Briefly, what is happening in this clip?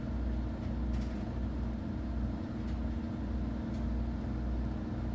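Interior of a moving ZAZ city bus: the engine and drivetrain running steadily with low road rumble.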